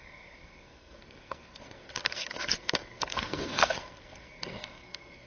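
Handheld camera handling noise: rustling, rubbing and sharp clicks and knocks as the camera is swung around in the hand, loudest from about two to three and a half seconds in, followed by a few single clicks, over a quiet room.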